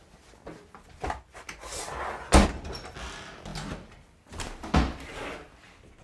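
Household knocks and thumps from laundry chores, with one loud, sharp bang about two seconds in, like a door or lid shutting, and a second thump about four and a half seconds in.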